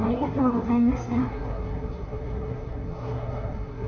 skyliner, express train, last part of the ride to ueno station
Taito, Tokyo, Japan, 7 November 2013